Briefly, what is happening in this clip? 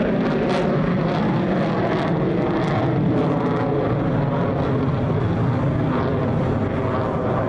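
Loud, steady jet noise from an F-22 Raptor's twin Pratt & Whitney F119 turbofan engines as the fighter flies overhead.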